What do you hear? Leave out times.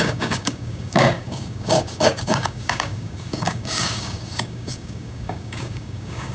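Pencil tracing around a paper base: short scratchy strokes and light taps and rustles of the paper being handled.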